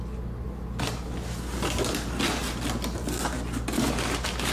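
A cardboard box being opened by hand: flaps pulled apart and the packing inside rustled, a busy run of small crackles and scrapes starting about a second in.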